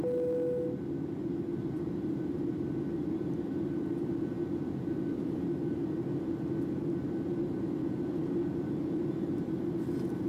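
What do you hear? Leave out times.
Steady cabin noise of a Boeing 737-800 in flight: engine and airflow rush heard from inside the cabin.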